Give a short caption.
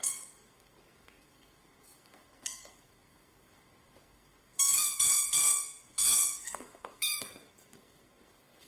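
A dog chewing a rubber squeaky toy, setting off bouts of high-pitched squeaks at irregular intervals, some single and short, some in quick clusters of several squeaks.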